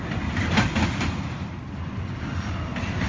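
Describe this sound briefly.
Double-stack container train's well cars rolling past.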